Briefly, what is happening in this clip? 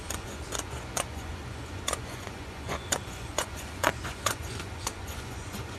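Scissors snipping through pillow fabric: a run of short, sharp, irregularly spaced snips as the blades close.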